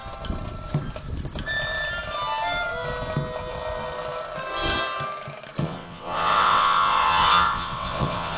Paddonhurst, Bulawayo, Zimbabwe - Coughing at work
Coughing at work due to poor health service delivery. Sound art by Kudzai Chikomo and Owen Maseko recorded at Ko-Maseko Art & Ceramics Studios.
January 2014